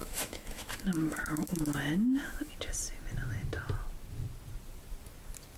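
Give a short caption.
Long acrylic nails handling and tapping a small plastic pump bottle and items in a fabric cosmetics pouch: soft rustling and scattered clicks.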